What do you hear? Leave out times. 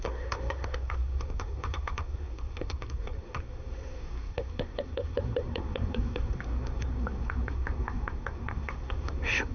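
Light, quick taps of fingertips and long nails on the camera lens.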